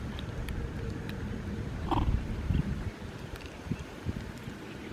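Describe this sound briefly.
Wind rumbling on the microphone.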